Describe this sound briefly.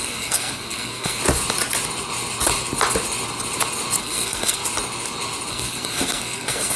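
Trading cards being handled and moved about: faint scattered taps and light clicks.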